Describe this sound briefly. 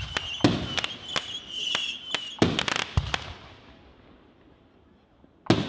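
Fireworks display.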